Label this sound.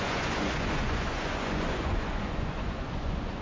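surf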